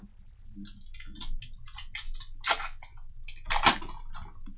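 Foil wrapper of a trading-card pack crinkling and tearing as it is ripped open by hand, in a run of sharp crackles, loudest about three and four seconds in.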